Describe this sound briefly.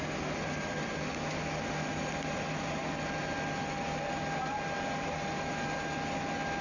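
Steady cockpit hum of a Boeing 737-800 on the ground during engine start: a constant low drone with a thin, even whine above it, unchanging throughout.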